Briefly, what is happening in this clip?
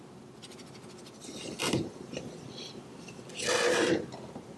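A metal baking sheet handled and shifted on a wooden table, making three short scrapes.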